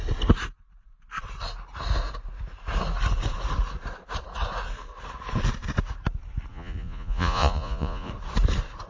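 Irregular scuffing, rubbing and thumping right against the action camera's microphone, as something brushes over the covered lens while the camera moves. No motorbike engine is heard.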